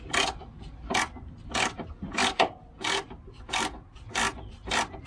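Ratchet wrench being worked on a Volvo 240 engine mount bolt, a short burst of ratchet clicking on each return stroke, about ten strokes at an even pace under a second apart.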